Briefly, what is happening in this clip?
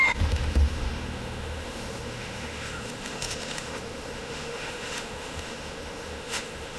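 Honeybees buzzing steadily around opened comb.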